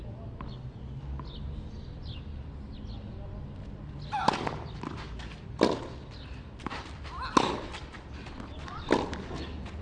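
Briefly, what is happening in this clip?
Tennis rally on a clay court.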